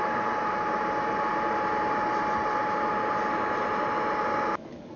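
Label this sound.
machine motor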